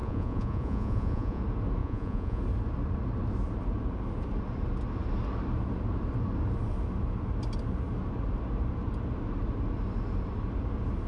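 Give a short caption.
Car driving at road speed, heard from inside: a steady low rumble of engine and tyre noise.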